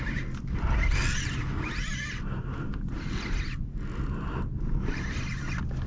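Fishing reel being cranked to play a hooked fish, its gears giving an uneven mechanical rasp.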